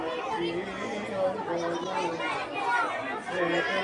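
Several people's voices overlapping without clear words.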